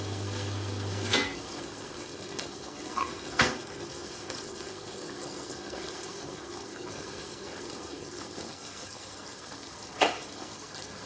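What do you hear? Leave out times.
Tomato sauce simmering in a frying pan, bubbling steadily.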